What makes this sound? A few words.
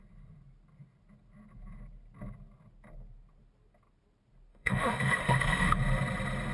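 vehicle engine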